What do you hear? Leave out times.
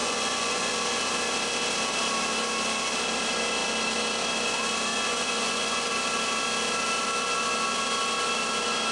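Pneumatic palm sander with 180-grit paper running steadily against the aluminium rim of a BMW alloy wheel, grinding off curb rash. It makes a constant whine over the hiss of sanding, with its pitch dipping slightly now and then as the pad is pressed.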